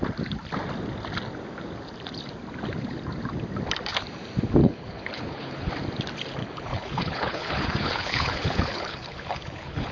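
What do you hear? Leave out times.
Water slapping and splashing against a moving sea kayak's hull as it is paddled through light chop, with wind buffeting the microphone.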